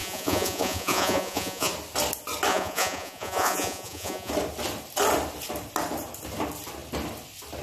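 Metal spoon stirring and scraping onion-tomato masala around a metal kadai, with rapid repeated scrapes and knocks against the pan as chilli powder and salt are mixed in. It cuts off suddenly near the end.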